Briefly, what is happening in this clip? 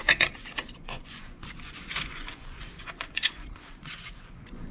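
Loose saw chain clinking and rattling as it is worked around a chainsaw guide bar and sprocket by hand, with irregular sharp metal clicks and light scrapes.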